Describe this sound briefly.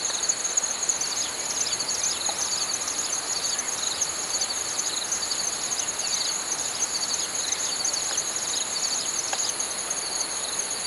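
Insect chorus trilling steadily at several high pitches, with a few faint short chirps scattered through.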